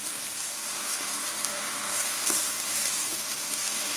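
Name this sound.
frying pan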